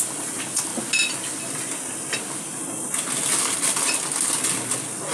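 A pot of sayur asem at a rolling boil, bubbling, with a few sharp clinks of a utensil against the metal pot in the first half. The bubbling crackle grows denser about three seconds in.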